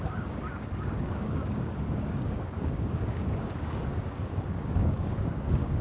France, Roscoff, estacade - Roscoff, estacade
Pour écouter la ville se réveiller depuis l'estacade. Pour le plaisir de poser un son là. Même si la brise ne nous en laisse peu percevoir.